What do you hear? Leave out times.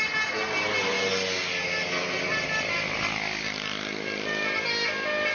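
Multi-tone telolet air horn on a coach playing a quick tune of short stepped notes.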